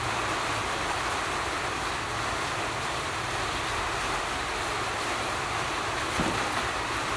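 Steady rushing background noise that holds the same level throughout, with no distinct chewing or other events standing out above it.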